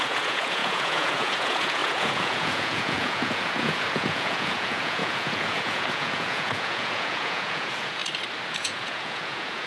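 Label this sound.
stream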